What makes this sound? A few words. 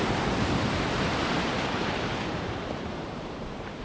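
ocean waves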